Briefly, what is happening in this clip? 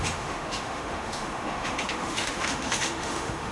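Irregular small clicks and taps of chopsticks and tableware over a steady low hiss, at a meal of grilled pork belly.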